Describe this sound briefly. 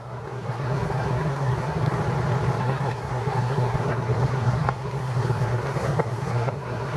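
Large fire burning with scattered pops and crackles over a steady low rumble.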